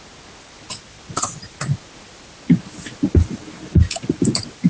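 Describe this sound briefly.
Scattered, irregular clicks and soft knocks of someone working at a computer, over near-silent room tone.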